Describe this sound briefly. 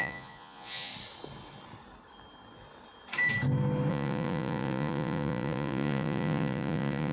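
LG convection microwave oven: a short keypad beep.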